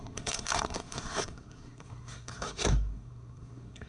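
Clear plastic clamshell packaging crackling and clicking as a laptop RAM module is pried out of it, followed by one dull knock near three seconds in.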